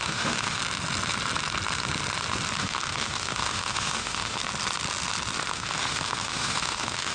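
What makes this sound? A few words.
frying meat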